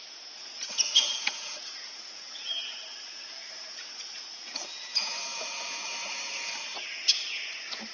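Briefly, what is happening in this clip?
Outdoor forest ambience.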